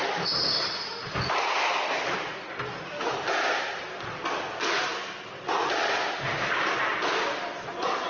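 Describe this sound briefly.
A squash rally.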